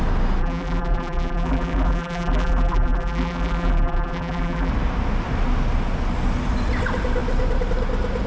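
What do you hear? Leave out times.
City street traffic: cars passing and a steady road rumble.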